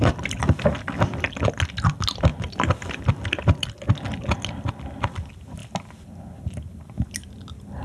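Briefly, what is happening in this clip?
Close-miked chewing of raw seafood sashimi: a dense run of short, sharp mouth clicks.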